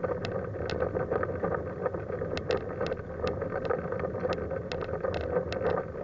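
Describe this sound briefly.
Manual wheelchair with a FreeWheel front-wheel attachment rolling on asphalt: a quiet steady rolling noise with frequent sharp clicks and rattles.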